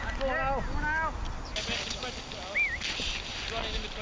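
A distant man's voice calling "Over!", drawn out twice in the first second and a half: the shoot call that warns the guns a bird is flying over them. A short rising-and-falling whistle follows near the middle, along with a few faint clicks.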